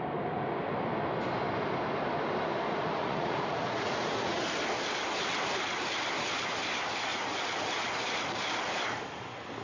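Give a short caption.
Shinkansen bullet train passing at high speed.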